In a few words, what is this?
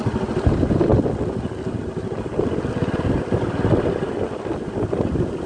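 motorcycle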